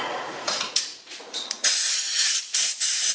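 Emco Maximat Super 11 lathe running with a steady whine, then switched off so the whine drops away as it winds down. This is followed by about half a dozen short hissing blasts from a compressed-air blow gun clearing chips from the freshly centre-drilled hole.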